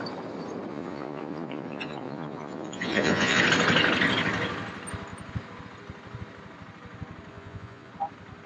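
City street traffic: a vehicle passes with a swell of hissing noise about three seconds in, which fades to a quieter low rumble.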